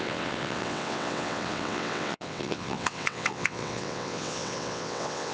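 Steady road traffic noise from passing scooters and cars, which cuts off abruptly about two seconds in. A quick run of about five sharp taps follows at the dosa griddle, over a steady background hum.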